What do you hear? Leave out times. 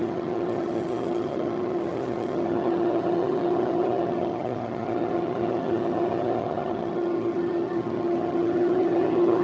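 Powermatic 2244 drum sander's drum and the shop dust collector running together with no board going through, a steady hum with a constant tone.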